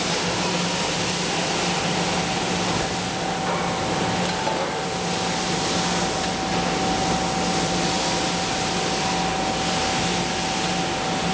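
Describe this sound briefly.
Steady machinery noise of an aluminium cookware production line: a dense, even hiss with a constant low hum and a steady higher whine, and no single event standing out.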